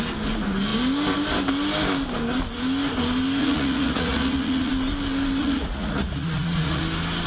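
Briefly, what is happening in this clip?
Holden Commodore VL Turbo's turbocharged 3.0-litre straight-six under hard acceleration, heard inside the cabin.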